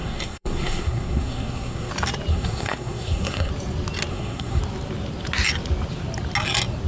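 A metal spoon stirring a bowl of soup, clicking and scraping against the bowl a few times, the sharpest click about three seconds in, over a steady low rumble.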